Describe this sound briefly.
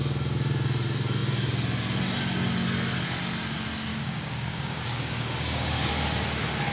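An engine running steadily with a low, even hum.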